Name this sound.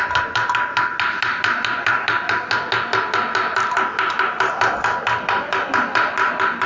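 knocking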